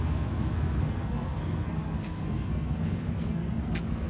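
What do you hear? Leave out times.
Steady low rumble of outdoor background noise.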